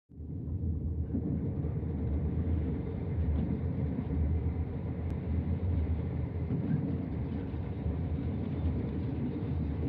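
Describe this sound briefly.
Passenger train running at speed, heard from inside the carriage: a steady, dense low rumble of wheels on rail and running gear, with a few faint clicks.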